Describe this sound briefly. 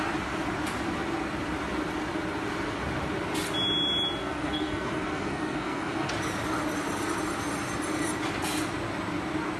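Magnesium oxide board production line running: a steady machine rumble with a low hum and scattered clanks from the rollers and gantry.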